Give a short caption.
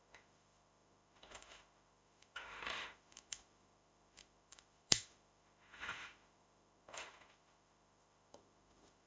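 Small hard plastic K'nex pieces clicking and clattering as they are handled and snapped together.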